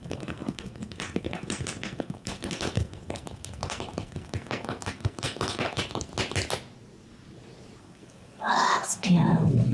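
Fingers rubbing and working a man's ear during a head massage: a quick run of crackling clicks that stops suddenly, then after a quiet pause a short rustle of hands moving over skin and hair near the end.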